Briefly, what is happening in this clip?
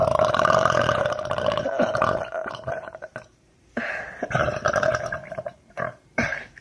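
Women belching.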